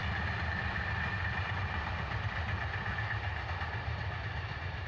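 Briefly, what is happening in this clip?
Block freight train of bulk hopper wagons rolling past: a steady loud rumble and rail noise.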